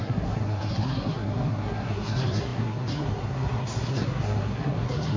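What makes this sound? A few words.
animal call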